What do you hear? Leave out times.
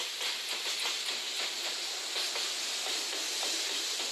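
Freight train of JR container wagons rolling past, the wheels clicking in a regular rhythm.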